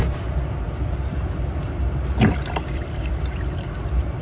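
Water pouring from a plastic bottle into a coffee machine's water reservoir, a faint steady trickle, with two light knocks, one just after the start and one about halfway through.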